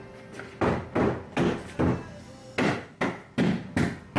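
A 2010 Chevrolet Camaro's plastic rear bumper cover being struck by hand to seat it and snap its tabs into place: about nine sharp thumps in two quick runs, with a short pause a little before the middle.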